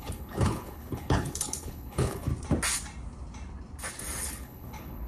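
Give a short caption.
Hand ratchet with a socket extension clicking in short, irregular strokes as it works a stuck bolt on a turbocharger and exhaust manifold; the bolt is not coming free.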